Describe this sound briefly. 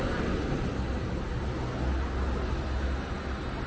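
Road traffic on the bridge.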